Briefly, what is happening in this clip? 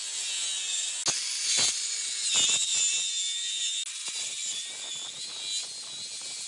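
Electric circular saw running and cutting through a thick plank of reclaimed boat wood, a steady high whine with cutting noise, broken by a few short knocks along the way.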